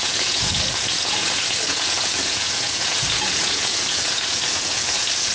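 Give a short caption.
Turbot fillet, sage leaves and Norway lobster tails frying in butter in a nonstick pan: a steady sizzle, with a few faint clicks here and there.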